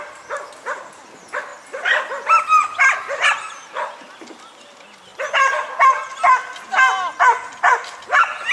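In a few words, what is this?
dog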